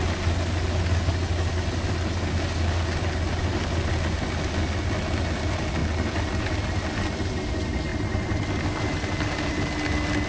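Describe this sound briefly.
Steady low rumble of road and wind noise inside the cabin of a Better.bike PEBL pedal-electric vehicle driving on a wet road, with a faint whine that slowly shifts in pitch.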